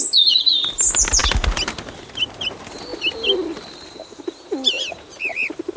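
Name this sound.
pigeon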